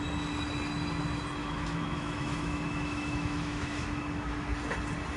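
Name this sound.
background hum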